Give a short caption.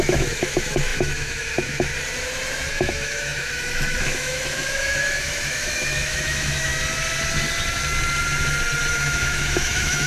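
Go-kart motor whining, its pitch rising and falling as the kart speeds up and slows through the corners, over a steady low rumble with scattered knocks and some tyre squeal.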